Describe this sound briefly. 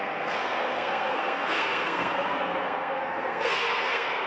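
Ice hockey play in an indoor rink: a steady din of skates on the ice and arena noise, broken by several sharp cracks of hockey sticks.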